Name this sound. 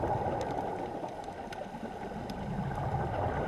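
underwater bubbles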